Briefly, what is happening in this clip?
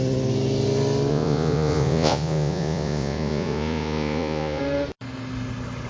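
Motorcycle engines rolling through a hairpin bend, one bike after another. Each engine note holds steady or glides up and down in pitch through the corner.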